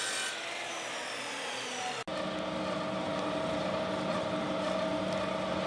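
Electric abrasive cut-off saw cutting through a branch of firewood with a bright, high-pitched scream, its pitch then falling. About one and a half seconds in it gives way abruptly to a steady machine hum holding a few fixed tones.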